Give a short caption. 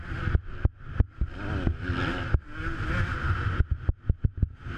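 Motocross bike engine revving up and down as it rides a dirt track, heard through a helmet camera's case with wind noise. The sound keeps cutting out for short moments.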